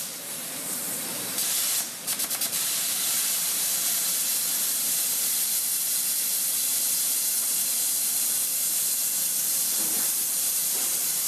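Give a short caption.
Metal-cutting torch cutting through thick steel plate, a loud steady hiss of the gas jet as it throws sparks.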